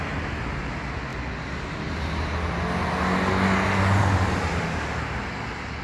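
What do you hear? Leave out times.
Steady city road traffic: cars passing in a continuous stream.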